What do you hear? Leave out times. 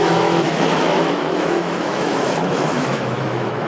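Racing stock car's big American engine, about 500 hp, running hard at high revs, its pitch rising and falling as the car is driven through the corners.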